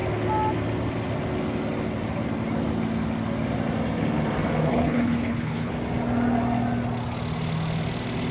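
Extra 300L aerobatic plane's Lycoming six-cylinder engine and propeller, a faint, steady drone from high overhead whose pitch shifts a few times as the plane manoeuvres.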